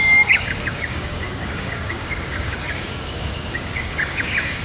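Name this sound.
bird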